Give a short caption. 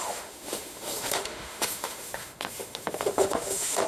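Repeated hockey slap shots on ice: the composite Easton Stealth RS stick's blade slapping the ice and cracking into the pucks.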